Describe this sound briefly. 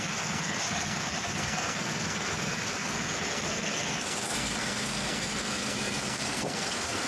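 Mitsubishi Colt Diesel 100 PS direct-injection four-cylinder diesel engine idling steadily and smoothly.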